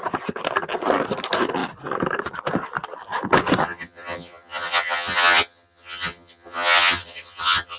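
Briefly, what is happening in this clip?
A cardboard Panini Prizm trading-card hobby box being torn open and its foil-wrapped packs pulled out and stacked, crinkling and rustling.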